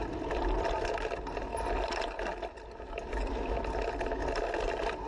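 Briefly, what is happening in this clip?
Mountain bike riding fast down a dirt singletrack, heard from a camera on the bike or rider: a steady rush of wind and tyre noise with frequent rattles and knocks as the bike goes over roots and bumps.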